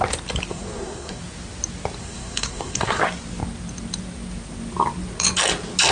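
Close-miked eating sounds: soup sipped from a bowl held to the mouth, with chewing and small wet mouth clicks. A few louder sips come near the end.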